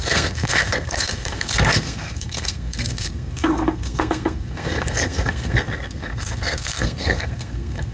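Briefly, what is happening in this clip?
Leather straps with small metal buckles being handled: irregular clicks, taps and rustling, with a few louder clicks.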